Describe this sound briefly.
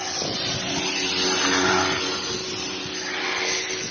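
High-pressure water blaster used for cleaning a boat hull, running steadily: a constant pump hum under a hiss of spray.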